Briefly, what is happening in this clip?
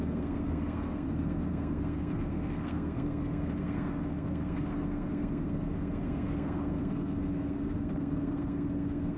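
Steady engine drone and tyre and road noise heard from inside a car's cabin while cruising, with a few faint swishes of oncoming vehicles going by.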